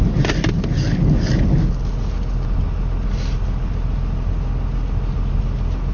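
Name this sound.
drainage tile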